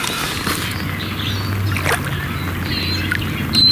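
Shallow lake water sloshing and lapping around a common carp held in the margin for release, with a few small knocks and a short high-pitched sound near the end.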